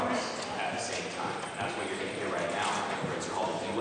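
Indistinct voices murmuring, with scattered light clicks and knocks, quieter than the clear speech on either side.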